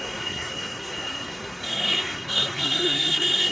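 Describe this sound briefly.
City street traffic noise with vehicle horns honking.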